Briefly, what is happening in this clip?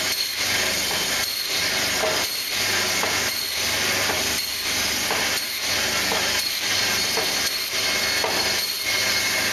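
A stainless-steel meat band saw running with a steady motor hum, its blade rasping through a frozen fish block as it is sliced.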